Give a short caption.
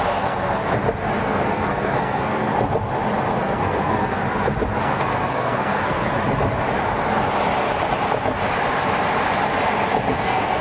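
Loud rush of wind and road noise from a moving car, with the camera at an open side window.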